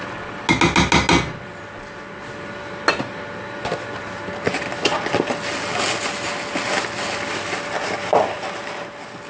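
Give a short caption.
Metal spoon knocking against a stainless steel cooking pot.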